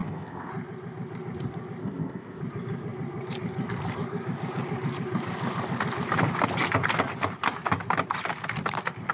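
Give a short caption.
Small boat engine running steadily.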